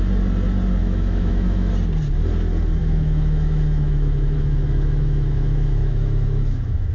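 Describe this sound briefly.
A 2014 Honda Rancher 420 ATV's single-cylinder four-stroke engine running while the quad is ridden. The engine note rises and falls, with several steps and glides in pitch as the throttle and speed change.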